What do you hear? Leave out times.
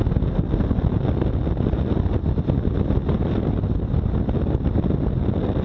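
Wind rushing over the microphone and the road and engine noise of a motorcycle ridden at speed, steady throughout.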